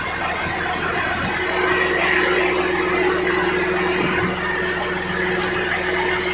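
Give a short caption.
Muddy runoff water rushing down a rock face in a steady torrent, under a steady engine hum like an idling vehicle.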